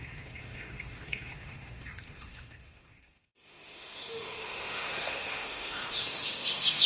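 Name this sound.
stream, birds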